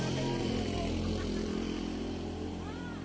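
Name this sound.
motorcycle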